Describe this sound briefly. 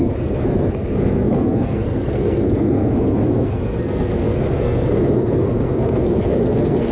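Wind rushing over the microphone on a moving motorcycle, mixed with the bike's engine and tyre noise, steady and loud at highway speed, about 65 to 100 km/h.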